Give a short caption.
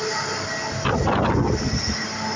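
Rubble Master RM 80GO mobile impact crusher running: a steady machinery hum with several steady whining tones.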